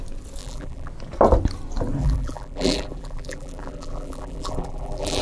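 Close-up eating sounds: chewing rice and dried buffalo meat (sikuti), with fingers squishing and mixing the rice on a steel plate. There is one sharp loud click about one and a half seconds in, and short hissy mouth or breath noises near the middle and near the end.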